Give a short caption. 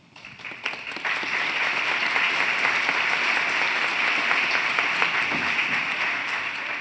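Audience applauding.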